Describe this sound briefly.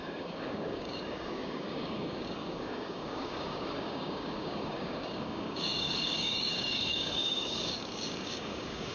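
Loud wind and surf noise on a rod-mounted microphone as a Shimano Socorro SW10000 spinning reel is cranked against a hooked shark.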